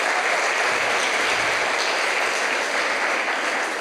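Audience applauding steadily at the end of a lecture, the clapping slowly dying down near the end.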